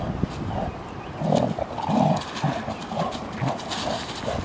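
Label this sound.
dog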